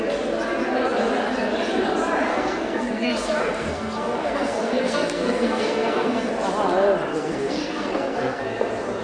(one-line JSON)
{"title": "Rijeka, Croatia, Night Of Museums - Night Of Museums 2017 - MMSU", "date": "2017-01-27 20:15:00", "description": "Night Of Museums 2017 Rijeka", "latitude": "45.33", "longitude": "14.44", "altitude": "20", "timezone": "GMT+1"}